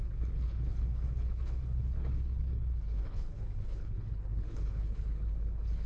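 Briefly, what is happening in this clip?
Open-top double-decker bus under way, heard from the top deck: a steady low rumble of engine and road noise, with wind buffeting the microphone.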